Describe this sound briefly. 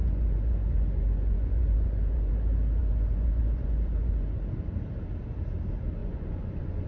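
Car driving on an open road, heard from inside the cabin: a steady low rumble of engine and tyres.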